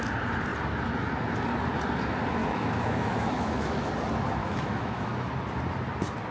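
Steady city traffic hum on a street at night, swelling slightly around the middle as a vehicle goes by, with a few faint light ticks.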